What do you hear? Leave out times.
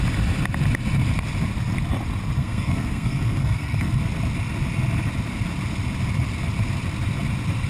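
1929 Harley-Davidson JDH two-cam V-twin engine running under way at road speed, mixed with wind rush on the chest-mounted camera.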